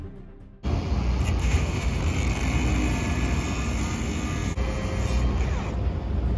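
Angle grinder cutting steel, starting abruptly about a second in, chopping the top off a damaged threaded union. The high hiss of the disc in the metal eases a little around five seconds in while the motor keeps running.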